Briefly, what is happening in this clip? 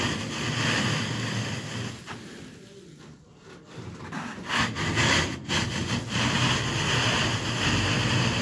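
Wide metal scraper blade scraping popcorn texture off a ceiling.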